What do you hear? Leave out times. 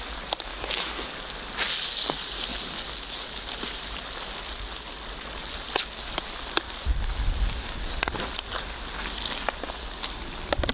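Seafood paella simmering and sizzling in a large pan over a wood fire: a steady bubbling hiss full of sharp crackles and pops.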